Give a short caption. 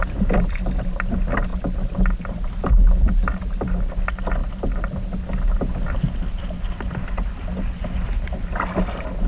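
Water lapping and slapping against a plastic kayak hull, with wind buffeting the microphone.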